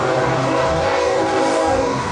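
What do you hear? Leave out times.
Diesel freight locomotive's air horn sounding a series of blasts for the grade crossing, the chord breaking between blasts.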